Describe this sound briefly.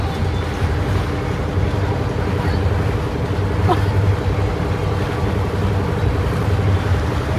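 A river boat's engine running steadily under way, a low, even drone with a steady hum above it.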